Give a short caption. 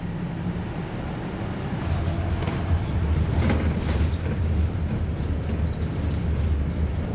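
Steady low rumble of a moving coach bus, its engine and road noise heard from inside the cabin.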